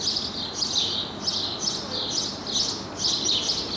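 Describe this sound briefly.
Birds chirping: many short, quick chirps repeated in clusters.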